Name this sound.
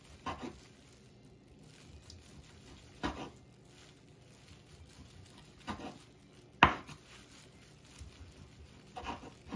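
knife on cutting board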